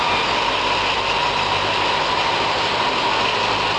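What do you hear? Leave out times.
Diesel passenger train pulling out of a station, heard from a carriage window: steady engine drone and running noise as it gathers speed.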